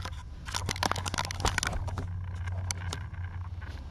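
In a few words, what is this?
kitten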